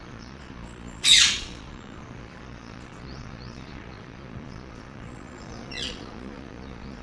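A parakeet gives one loud, harsh screech about one and a half seconds in, then a shorter, fainter call falling in pitch about five and a half seconds in, with faint bird chirps in the background.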